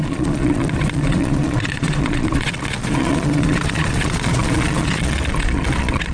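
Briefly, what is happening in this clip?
Mountain bike on a fast dirt-track descent: steady wind noise on the camera microphone over constant rattling and the crunch of tyres on loose ground.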